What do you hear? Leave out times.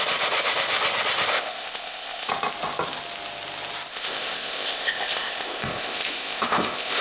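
Batter pancake frying in a nonstick pan: a soft steady sizzle.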